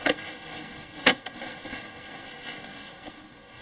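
Sewer inspection camera's push cable being fed along the pipe, with two sharp clicks over a steady hiss: a small one about a third of a second in and a louder one just over a second in.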